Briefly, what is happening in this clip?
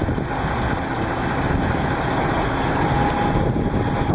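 Heavy rain pouring down in a thunderstorm, a steady noise that swells and eases, with a faint steady whine.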